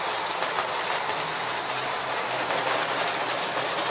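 Steady rushing of wind and water around a boat at sea, with a low boat-engine hum coming in about one and a half seconds in.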